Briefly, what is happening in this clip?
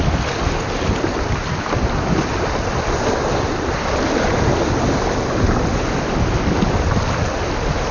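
River rapids rushing and splashing around a kayak running through whitewater, with wind buffeting the microphone.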